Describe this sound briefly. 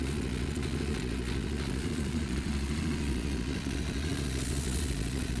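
2011 Aprilia Shiver 750's V-twin engine idling steadily through a side-mounted aftermarket silencer, with no revving.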